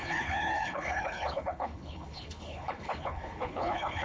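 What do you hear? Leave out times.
Gamecock roosters crowing several times, calls from different birds overlapping in places, with clucking between the crows.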